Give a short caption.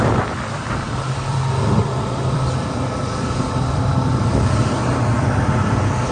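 Twin Yamaha 200 hp outboard engines running steadily at speed, a constant drone under the rush of spray and wind as the catamaran hull cuts through light chop.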